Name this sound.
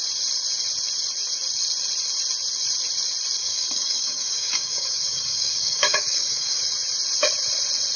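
sizzling meat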